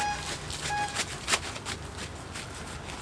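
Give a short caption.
A passing bakso vendor's call signal.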